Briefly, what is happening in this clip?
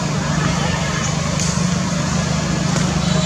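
Steady low mechanical hum, like a running engine.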